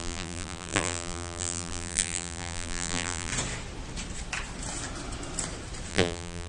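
Small cardstock boxes being handled and pressed together with adhesive: faint rustling of paper with a few light taps and clicks.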